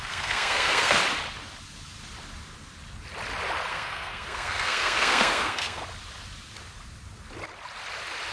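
Small waves washing onto a sandy shore of a nearly flat-calm sea: two swells of surf hiss, about half a second in and again around the middle, rising and fading, over a low steady rumble.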